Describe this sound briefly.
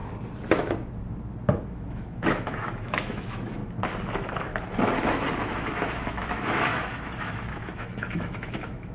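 A glass bowl with a spoon in it is set down on a table: a few sharp clinks and knocks.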